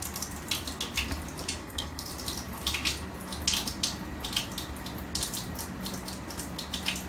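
Water trickling from a kitchen faucet into the sink, with irregular small splashes and drips.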